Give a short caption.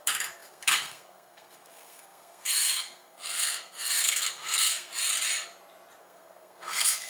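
Metal grilling tools handled by a baby on a tile floor.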